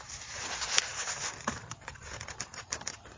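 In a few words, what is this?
footsteps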